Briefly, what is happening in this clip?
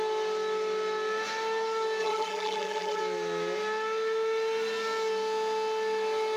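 Bissell PowerForce Compact bagless upright vacuum running on carpet.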